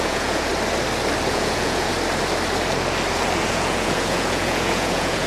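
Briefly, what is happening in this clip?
Steady rush of a fast-flowing river pouring over boulders and small rapids.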